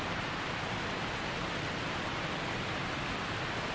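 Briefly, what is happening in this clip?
Steady, unbroken rushing of water, like surf, at an even level throughout.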